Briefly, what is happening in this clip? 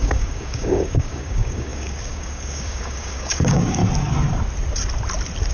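Kayak being paddled on calm water: paddle splashes and drips with irregular knocks and clicks against the plastic hull.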